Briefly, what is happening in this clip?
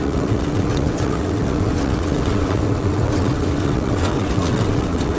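An electric train running along the track, heard from inside its cab: a steady running noise with a constant hum and scattered light clicks.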